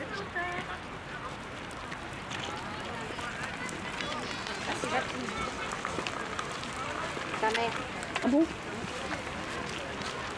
In front of the sea, people on the beach, Villers-sur-mer, Normandy, France, Zoom H6